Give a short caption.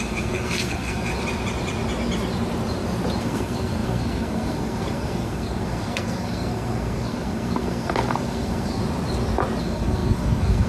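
Insects chirping over a steady low hum.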